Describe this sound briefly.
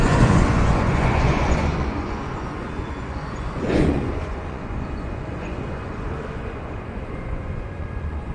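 Road traffic on a city street.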